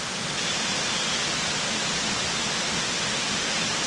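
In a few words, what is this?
creek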